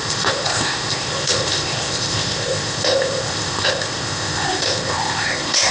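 Spatula clinking and scraping against a stainless steel wok while broccoli and carrots are stir-fried: about six sharp clinks at uneven intervals, each with a brief metallic ring, over a steady low sizzle.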